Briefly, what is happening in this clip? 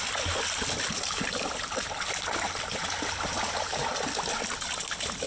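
Shallow floodwater splashing and sloshing.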